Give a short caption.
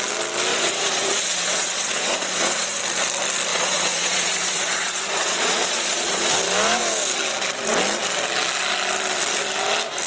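Several full-size demolition derby cars' engines revving hard at once, pitch rising and falling again and again as the cars push and ram each other, over a steady wash of noise.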